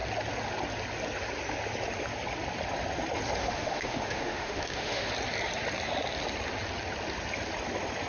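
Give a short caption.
Shallow, muddy river current rippling and running steadily.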